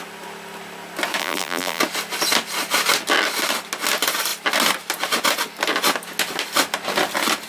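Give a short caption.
Serrated knife sawing through the styrofoam lid of a Little Giant incubator.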